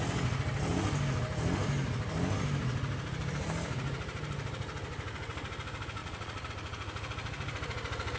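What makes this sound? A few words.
scooter engine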